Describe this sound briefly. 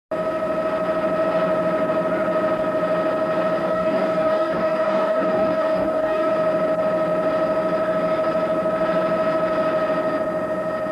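Helicopter running steadily, heard from the air: a constant whine over a rushing noise.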